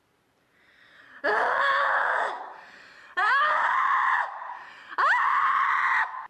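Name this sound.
woman screaming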